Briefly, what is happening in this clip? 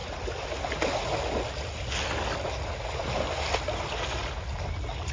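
Water splashing and sloshing as African elephants wade and a calf swims in a waterhole, with irregular louder splashes.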